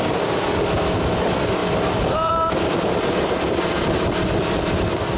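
Towboat's inboard engine running steadily at wakeboarding speed, with water rushing and wind buffeting the microphone. About two seconds in comes a brief shout.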